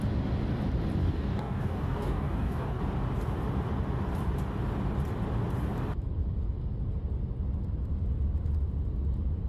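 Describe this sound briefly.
Steady low rumble of a Hayabusa shinkansen cabin while the train runs at speed.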